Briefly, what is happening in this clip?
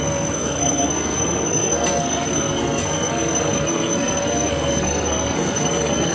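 Locomotive wheels squealing on the rails as steam locomotive C58 239 and an orange diesel shunter roll slowly through the depot tracks.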